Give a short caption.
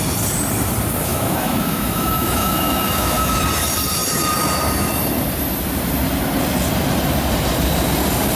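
Freight train of autorack cars rolling past on a curve: a steady rumble of steel wheels on rail, with high wheel-flange squeals coming and going as the wheels grind through the curve.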